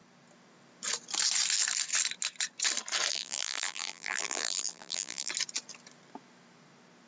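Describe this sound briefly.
Foil trading-card pack wrapper being torn open and crinkled.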